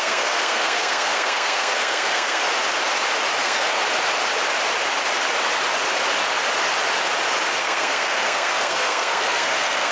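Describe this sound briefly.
Stream water pouring steadily over low rock cascades.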